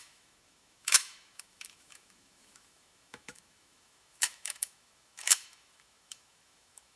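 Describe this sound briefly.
A lever-action rifle being handled and loaded by hand.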